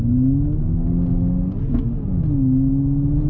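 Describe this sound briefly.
Turbocharged 2.0-litre four-cylinder of a stage 2+ remapped, decatted and straight-piped VW Golf MK5 GTI accelerating hard, heard from inside the cabin.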